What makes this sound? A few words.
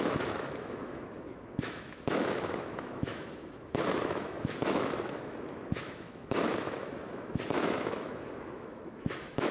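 firework battery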